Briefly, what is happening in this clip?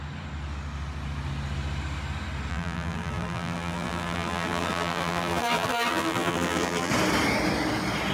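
A heavy truck's low engine hum.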